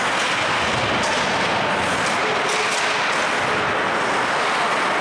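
Steady, noisy din of an ice hockey rink during play, with a few faint ticks.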